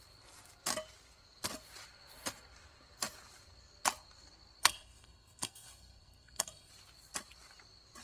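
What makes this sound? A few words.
hoe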